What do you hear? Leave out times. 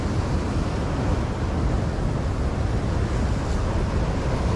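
Heavy surf breaking and churning against shoreline rocks in rough sea, a continuous wash of crashing water.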